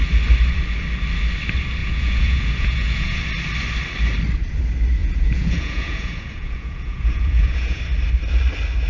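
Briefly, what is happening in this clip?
Snowboard sliding and carving down a groomed run.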